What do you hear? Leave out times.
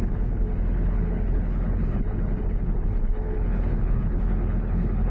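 New Holland B95B backhoe loader's diesel engine running steadily under work.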